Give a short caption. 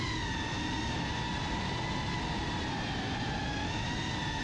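FPV quadcopter's brushless motors spinning with a steady whine whose pitch wavers slightly.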